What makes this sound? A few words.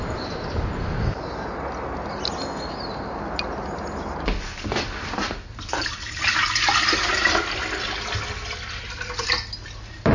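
water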